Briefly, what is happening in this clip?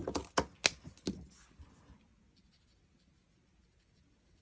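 Loose cardstock pieces rustling and sliding on a craft mat.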